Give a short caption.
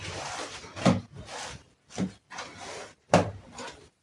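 Folded cotton saree being handled on a table: cloth rustling, with a series of short soft thumps as the folded saree is set down, patted and lifted.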